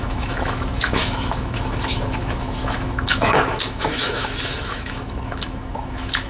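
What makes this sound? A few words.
chewing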